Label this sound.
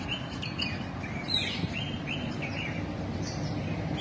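bird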